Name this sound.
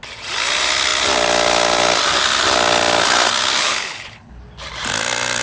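rotary hammer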